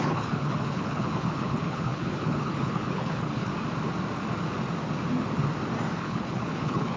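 Steady room tone on a courtroom microphone feed: a low, even hiss with no speech.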